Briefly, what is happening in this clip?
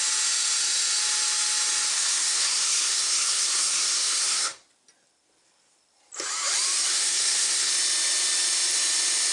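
Cordless drill boring out a rivet in a rifle's steel receiver.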